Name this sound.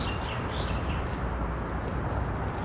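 bird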